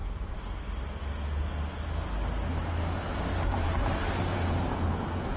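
A road vehicle passing by, its noise swelling to its loudest about three and a half seconds in and then fading, over a steady low rumble.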